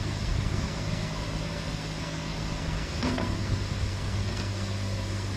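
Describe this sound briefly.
Caterpillar 303.5 mini excavator's diesel engine running steadily as the machine is worked.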